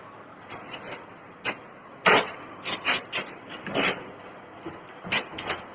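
Irregular knocks and clatter as a stone backsplash panel is handled and set against the wall above the counter, loudest twice, about two and three and a half seconds in.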